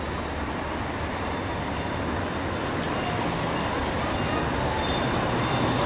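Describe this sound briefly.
Light-rail train pulling into a street-level stop, its rumble growing louder as it draws alongside.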